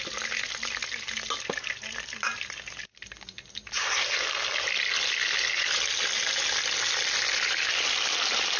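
Tuna steaks coated in salt and turmeric frying in hot mustard oil in an iron karahi. First comes a moderate sizzle with a few light knocks. After a cut about three and a half seconds in, there is a louder, steady sizzle as fresh pieces go into the oil.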